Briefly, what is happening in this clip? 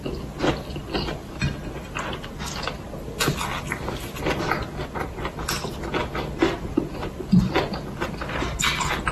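A person chewing and biting into a lettuce-leaf taco: faint, irregular wet crunches and mouth clicks.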